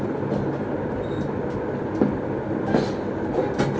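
Light clicks and clinks of thin titanium stove plates being handled and slotted together at their hinges, a few separate ones over the last half, over a steady low rumbling background noise.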